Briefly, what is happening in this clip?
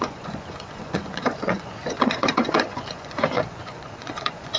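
Irregular light clicks and taps on a clear plastic insect box as it is handled with crickets inside.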